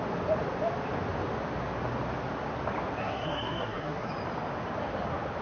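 PKP ET22 electric locomotive drawing its passenger train slowly into the station: a steady low rumble. A brief high thin squeal sounds about three seconds in.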